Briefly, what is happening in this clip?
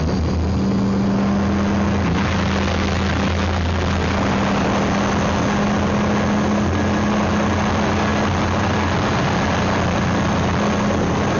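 T-Rex 500 RC helicopter in flight, heard close up from the camera mounted on it: a loud, steady drone from the motor and main rotor. The hum shifts slightly in pitch a few times, over a rush of air noise.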